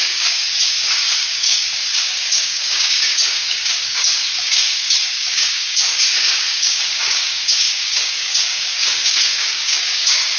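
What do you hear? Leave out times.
Cream-jar labeling and conveyor machinery running.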